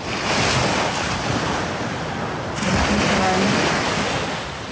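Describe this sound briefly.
Sea waves breaking on the shore.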